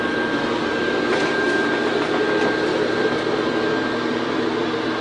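Blower fan of a Home Accents Holiday airblown inflatable running steadily: a constant drone with a thin high whine held at one pitch.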